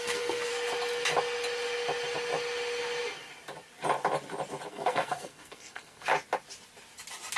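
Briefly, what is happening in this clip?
Light clicks, taps and rubbing as a wall light fixture and its wired connections are handled and positioned.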